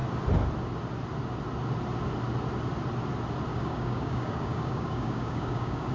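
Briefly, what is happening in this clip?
Cabin noise inside a Tokyu 5000 series commuter train as it pulls away from the platform.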